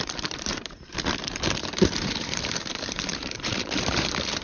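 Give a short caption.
Thin clear plastic bag crinkling and rustling as hands work it open.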